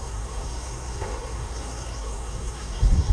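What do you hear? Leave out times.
Wind rumbling on the microphone, with scattered sharp clicks and knocks of fishing tackle being handled as a netted bream is unhooked, and two short bursts of fast ticking.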